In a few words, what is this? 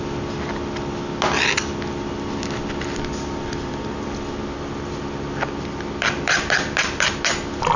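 knife chopping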